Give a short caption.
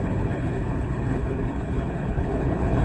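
Steady low engine and cab hum from a stopped vehicle, heard through a dash cam.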